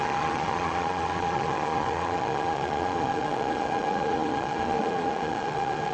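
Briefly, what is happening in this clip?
Moore jig borer spindle running steadily at about 3,500 rpm with a high, even whine while a milling cutter takes a light cut across the square end of a lock screw held in a dividing head.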